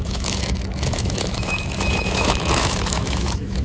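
Paper rustling and crinkling as a brown paper takeaway bag and the paper wrapper of a sandwich are handled. The crinkling goes on almost without a break and stops shortly before the end.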